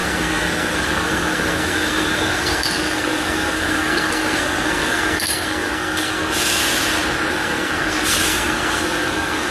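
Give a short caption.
CNC milling machine running in a machine shop: a steady mechanical hum.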